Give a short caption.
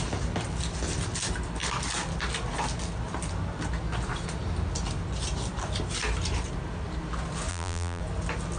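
Grocery packages being handled and stacked: plastic sachets and bags crinkling, and milk cans and cartons set down with light knocks and clicks on a tiled floor.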